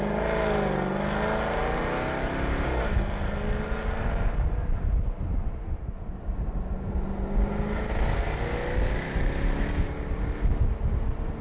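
Jaguar F-Type Project 7's supercharged V8 accelerating: the revs climb, drop back at a gear change about two and a half seconds in, hold steadier, then climb again near the end. Wind and road noise of the open-top car run underneath.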